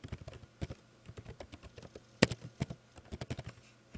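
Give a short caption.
Computer keyboard typing.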